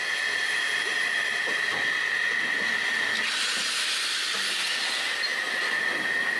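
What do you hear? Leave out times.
A 750 mm narrow-gauge steam train, a Saxon IV K locomotive with coaches, passes close by, getting louder as it comes up. Its wheels squeal in a steady high tone and rail joints click.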